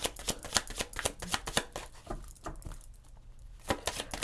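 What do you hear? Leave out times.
Tarot cards being shuffled by hand.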